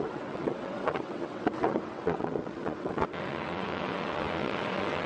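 Small motorboat's engine running at speed, with wind buffeting the microphone and sharp knocks every second or so as the boat rides through swells.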